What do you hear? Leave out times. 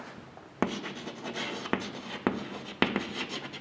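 Chalk writing on a chalkboard: faint, irregular taps and scratches of the chalk strokes as a word is written out.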